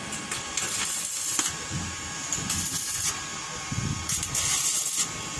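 Hand-tool work on a corrugated galvanized iron roof sheet: scattered clicks and short rasping noises over a steady hiss, with two longer rasps in the second half.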